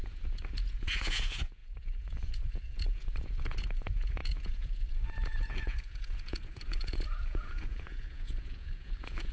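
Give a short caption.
Mountain bike ridden down a rocky, stony trail: a steady low rumble of wind on the camera microphone, with tyres running over loose stones and the bike rattling in many small clicks.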